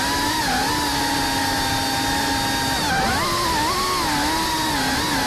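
FPV quadcopter's electric motors and propellers whining, the pitch holding steady for about two seconds, then rising and falling again with throttle changes.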